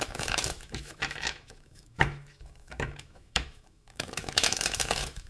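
Tarot cards being riffle-shuffled and bridged by hand on a wooden table: a riffle of flicking card edges at the start, two sharp taps in the middle, and a second, longer riffle about four seconds in.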